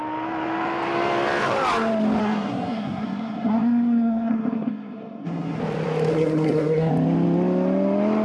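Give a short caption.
Lamborghini supercar with a Novitec race exhaust accelerating hard through the gears: the engine note climbs, drops back at each upshift and climbs again.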